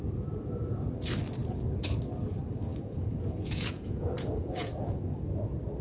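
Tabby cat pawing and mouthing at a beetle on paving strewn with dry leaves: about six short, dry crackles, spread unevenly, over a steady low rumble.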